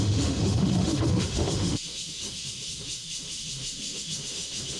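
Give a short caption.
Small-wheeled folding bicycle being ridden over a wooden boardwalk.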